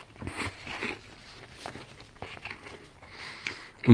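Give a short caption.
Close-miked chewing and biting of a McDonald's chicken burger and fries, with irregular wet mouth clicks and smacks.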